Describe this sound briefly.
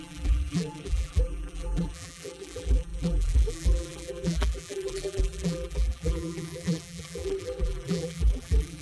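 Chopped onion, tomato and coriander stems sizzling in hot oil in a stainless steel pot, stirred with a metal slotted spoon that clicks and scrapes against the pot again and again. The masala is being sautéed down until soft.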